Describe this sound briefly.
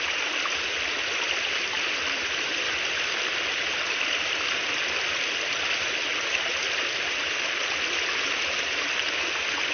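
Creek water rushing steadily through a narrow gap and pouring into a bamboo-strip cage fish trap.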